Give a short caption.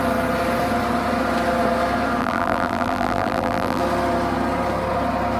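Solis tractor's diesel engine running steadily under load while driving a PTO-powered mulcher that shreds dry crop stubble, with a steady hum.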